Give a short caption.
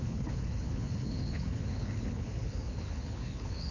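Steady low outdoor rumble.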